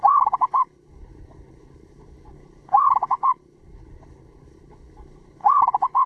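Zebra dove (perkutut) cooing: three short phrases of rapid, clipped notes, one about every two and a half seconds.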